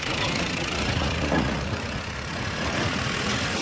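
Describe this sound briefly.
Vehicle engine running close by under a loud, steady rushing noise.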